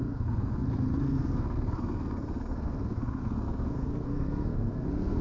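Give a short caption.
Dual-sport motorcycle engine running at low speed on a rough dirt trail, heard close up from the bike itself. Its low note rises and falls with the throttle.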